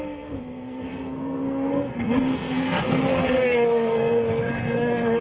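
Ford Fiesta rally car at speed on gravel, its engine held high with the pitch dropping in a couple of steps at gear changes. From about two seconds in the hiss of tyres and flung gravel comes in as the car slides past. The sound cuts off abruptly near the end.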